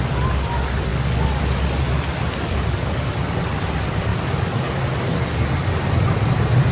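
City street ambience: a steady hiss with a low rumble of traffic, swelling slightly near the end.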